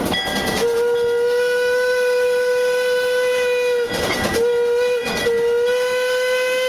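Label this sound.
steam whistle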